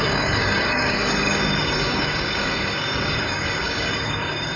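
CNC vertical milling machine's spindle running as the end mill cuts a part held in a vise: a steady machining noise with a faint low hum underneath.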